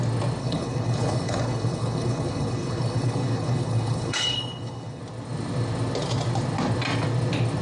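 Spoon clinking and scraping against aluminium cooking pots as cooked rice is transferred from one pot into another, with a handful of sharp knocks. The loudest knock, about four and a half seconds in, leaves a short metallic ring. A steady low hum runs underneath.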